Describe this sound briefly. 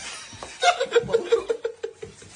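Hearty laughter.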